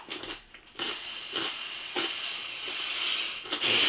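Chewing a mouthful of crispy pizza crust: soft, faint crunches roughly every two-thirds of a second.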